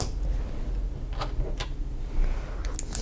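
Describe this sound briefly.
Plastic LEGO pieces being handled and pressed together: a few small sharp clicks.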